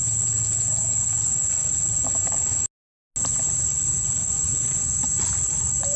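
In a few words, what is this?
insect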